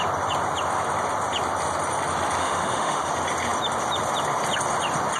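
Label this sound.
grackle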